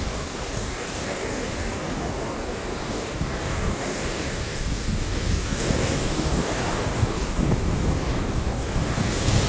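Sea surf washing onto a beach, with wind buffeting the microphone. The wash swells louder about five and a half seconds in and again near the end.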